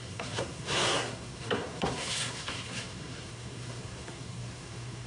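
Mat cutter's cutting head drawn along its rail, the blade slicing through mat board: a short scraping rasp about half a second in, then a couple of sharp clicks and a little more faint scraping.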